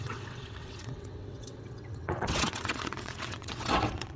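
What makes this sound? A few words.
plastic bag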